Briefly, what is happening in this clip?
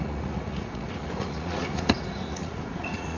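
Steady low background rumble of outdoor ambience.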